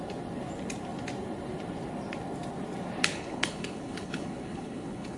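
A woodpecker pecking at a tree trunk: about a dozen sharp single taps at irregular intervals, the loudest a little past the middle. The taps are spaced like foraging at the bark, not a drum roll. A steady low rumble runs underneath.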